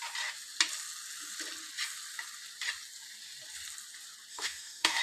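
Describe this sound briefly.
Onion-tomato masala with spice powders sizzling in oil on a flat tawa while a metal spoon stirs and scrapes it against the pan: a steady high hiss broken by irregular scraping strokes.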